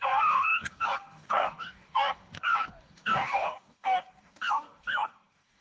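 Beagle baying while working a rabbit's scent trail: about nine loud barks, roughly two a second, each rising and falling in pitch, which stop a little past five seconds in.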